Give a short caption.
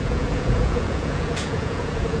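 Interior of a 2006 New Flyer electric trolleybus under way: a steady low rumble of the ride.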